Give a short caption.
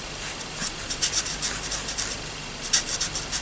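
Stampin' Blends alcohol marker nib scratching across cardstock as hair is coloured in, in faint clusters of quick short strokes.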